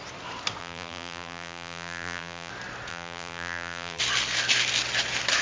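A crow cawing faintly three times. About three and a half seconds in, a louder crackling rustle sets in.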